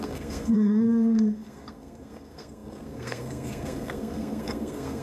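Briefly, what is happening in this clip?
Close-miked chewing of a sushi roll: soft moist mouth sounds and small clicks.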